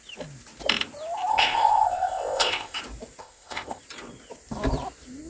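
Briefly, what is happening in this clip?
Chickens clucking softly and in short, scattered notes while they feed.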